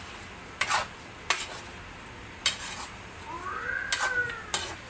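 A metal spatula clinks and scrapes against a metal frying pan about five times as chicken pieces are stirred over a gas flame, with a faint sizzle underneath. Near the end a short high cry rises and falls once.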